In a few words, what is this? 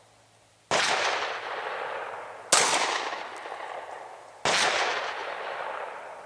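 gunshot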